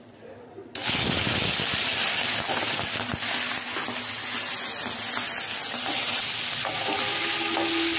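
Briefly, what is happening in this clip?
Prawns dropped into hot oil in a metal wok.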